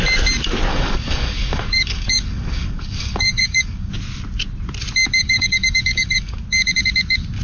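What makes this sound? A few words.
pinpointer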